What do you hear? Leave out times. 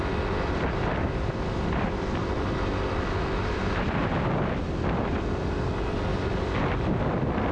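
Motor scooter engine running at a steady cruising speed, with wind on the microphone.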